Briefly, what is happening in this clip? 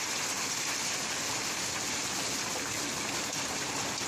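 Loud steady machinery running during the unloading of a barge load of river cobbles and gravel, with a continuous rattle of stones sliding and tumbling.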